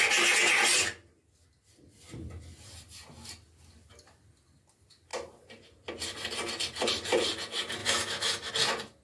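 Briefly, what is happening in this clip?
A flat metal hand tool scraping hard over the inside of an automatic washing machine's outer tub, rasping in several long bouts of quick strokes with short pauses between.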